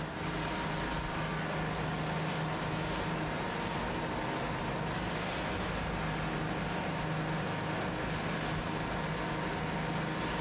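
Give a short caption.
A boat's engine running steadily, a constant drone under wind and water noise.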